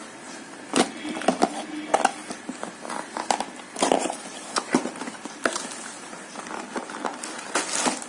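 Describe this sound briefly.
Plastic wrapping and bubble wrap crinkling while a small cardboard phone box is handled and opened, in irregular bursts and clicks.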